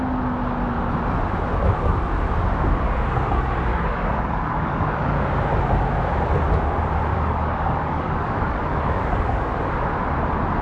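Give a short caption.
Steady road traffic noise as cars pass along the road.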